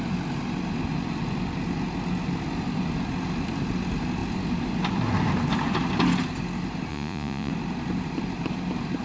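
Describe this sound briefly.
JCB 3DX backhoe loader's diesel engine running steadily while the backhoe arm works.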